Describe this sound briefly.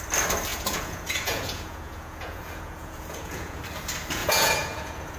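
A kitten rolling and kicking on the slatted floor of a wire pet cage: a handful of sharp knocks and rattles.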